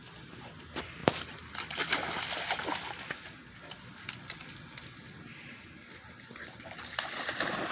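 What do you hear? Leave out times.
A German shepherd puppy splashing and wading through shallow muddy water, in two bouts.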